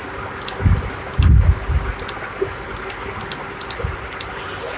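About seven light, sharp clicks spread irregularly, as a phone number is keyed in, with two soft low thumps about one and one-and-a-half seconds in.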